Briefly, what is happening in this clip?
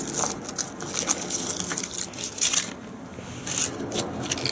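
Foil wrapper of a Kinder Surprise chocolate egg crinkling and tearing as it is peeled off by hand, in quick irregular crackles.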